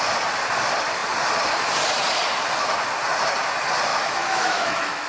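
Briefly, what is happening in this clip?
PKP Intercity ED160 (Stadler FLIRT) electric multiple unit passing at speed.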